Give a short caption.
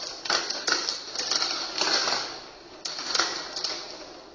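Glass marbles rolling and clattering through a plastic marble run, clicking against the plastic track, funnels and blocks. The clicks come in rapid, irregular clusters with short lulls between them.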